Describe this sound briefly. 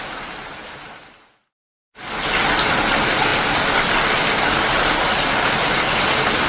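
Steady rain falling, an even hiss of many drops.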